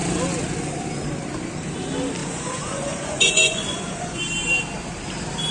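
Street traffic noise of passing motorcycles and cars. A vehicle horn gives two quick short toots about three and a half seconds in, and a fainter horn sounds about a second later.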